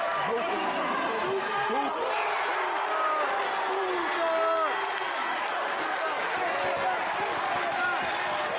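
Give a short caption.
Gym crowd of spectators talking and shouting over one another, with a basketball bouncing on the wooden court and occasional sharp thuds.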